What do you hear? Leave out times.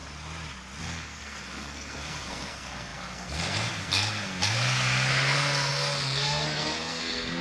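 Lada Niva (VAZ-2121) engine revving in bursts.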